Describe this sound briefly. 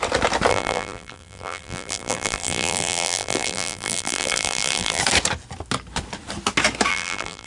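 Popin' Cookin' hamburger kit packaging being torn open and crinkled.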